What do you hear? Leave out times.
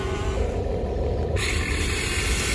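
RC excavator running.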